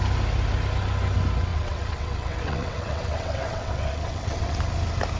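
Car engine running steadily at low revs, a low rumble. A single short click comes about four and a half seconds in.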